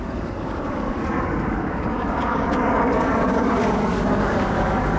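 A large airliner flying overhead: a low, steady rumble that slowly grows louder.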